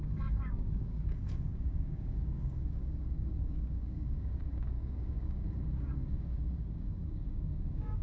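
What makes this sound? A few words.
car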